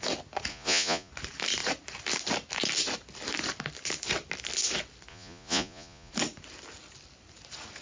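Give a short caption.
Purple fluffy slime being kneaded, folded and stretched by hand, giving a run of irregular sharp crackles and pops.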